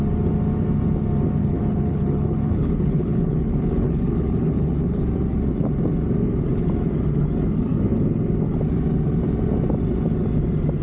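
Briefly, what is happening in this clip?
Yamaha Ténéré 700 motorcycle's parallel-twin engine running on the move, a steady engine note that rises and falls slightly.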